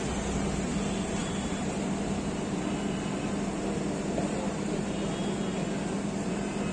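A steady mechanical hum with one constant low tone, even throughout.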